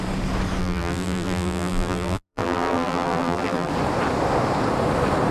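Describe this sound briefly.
Vintage MTV-82 tram running on snow-covered tracks, its rolling noise mixed with wind on the microphone.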